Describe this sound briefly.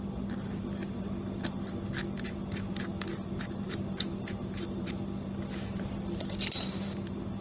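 Small metallic clicks and taps as a Predator generator's carburetor is reassembled by hand.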